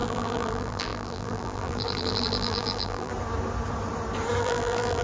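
Bees buzzing faintly as they forage among blossoms, a low steady hum that fades about a second in and comes back near the end.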